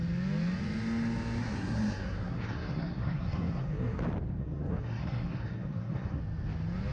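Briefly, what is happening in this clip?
Snowmobile engine running at speed.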